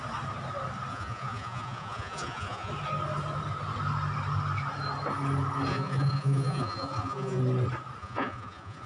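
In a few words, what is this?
train engine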